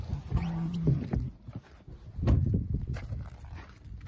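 Rustling and handling noise from a person climbing out of a pickup truck, with one heavy thump about two and a half seconds in and a few lighter knocks around it.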